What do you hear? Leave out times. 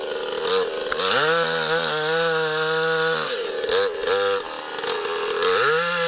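Demon CS 58T 55 cc two-stroke chainsaw, still being run in, cutting at full throttle into a fresh alder trunk, its pitch wavering and sagging as the chain bites.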